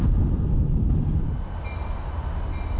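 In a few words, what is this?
train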